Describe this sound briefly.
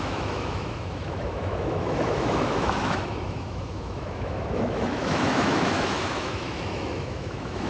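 Small waves breaking and washing up a sandy beach.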